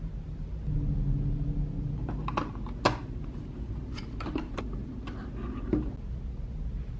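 Clear plastic packaging box of washi tape being handled and opened, giving a series of sharp clicks and taps, the loudest about two and a half seconds in, over a low steady hum.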